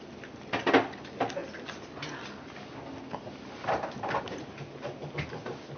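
Cavalier King Charles spaniel crunching a dry dog biscuit and picking its crumbs up off a rubber kitchen mat, in short irregular crunches. The loudest come about half a second in and around three and a half seconds in.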